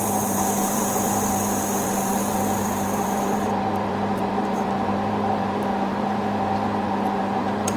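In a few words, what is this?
RC car motor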